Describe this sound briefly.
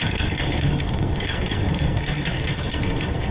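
Small model Stirling engine's flywheel and crank linkage clicking rapidly as it is turned by hand and started under the flame.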